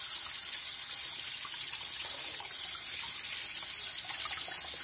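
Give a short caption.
Tap water running hard into a stainless steel sink and bowl while raw octopus is rinsed by hand.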